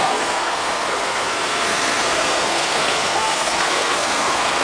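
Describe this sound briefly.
Steady rush of water pouring down water slides and a white-water chute, with indistinct voices in the background.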